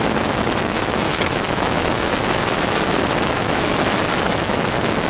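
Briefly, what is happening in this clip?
Ginetta race car at speed on track, heard from inside the open cockpit.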